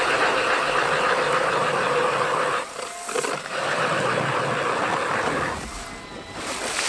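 Battery-powered ION Alpha Plus electric ice auger drilling a hole through about 16 inches of river ice, its motor and cutting blades running steadily. The sound dips briefly about three seconds in, comes back, then dies down near the end as the auger is nearly through.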